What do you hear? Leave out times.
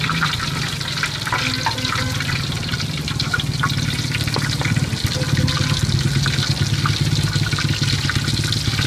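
Battered fritters deep-frying in a pan of hot oil, a dense steady sizzle and crackle, with scattered light ticks of a metal spatula and tongs against the pan and a low steady hum underneath.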